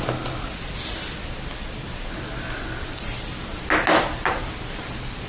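Light clicks and taps of hand-stamping, a small rubber stamp being inked on an ink pad and pressed onto cardstock. There is a cluster of three sharp knocks about three and a half seconds in.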